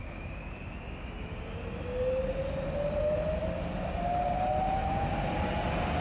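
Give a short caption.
Passenger multiple-unit train approaching, its running noise growing steadily louder, with a thin whine that climbs slowly in pitch over it.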